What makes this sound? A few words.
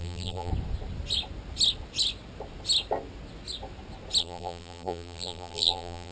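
sparrow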